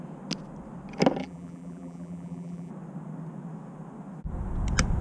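Hand wire strippers snipping and stripping insulation off small-gauge wires: a few short sharp clicks, one about half a second in, a quick double shortly after, and another near the end, over a steady low hum. A lower rumbling background comes in near the end.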